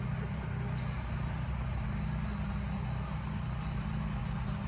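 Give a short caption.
Engine of the concrete pumping machinery running steadily, a low drone with no break.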